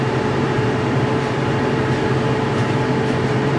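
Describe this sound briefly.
Portable air conditioner running in cooling mode with its fan at maximum speed: a steady rush of air over a constant low hum, with a couple of steady mid-pitched tones, unchanging throughout.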